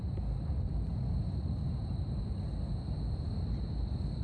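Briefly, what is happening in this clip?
Ocean surf heard as a steady low rumble and wash, with a thin, steady high-pitched whine above it.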